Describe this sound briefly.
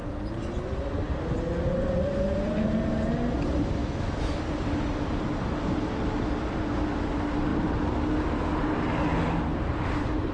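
Fixed-gear bicycle riding along a city street: steady road and wind noise on the camera.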